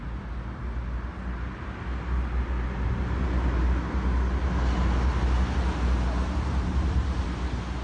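Road traffic: a car passing, growing louder to a peak midway and fading again, over a steady low rumble.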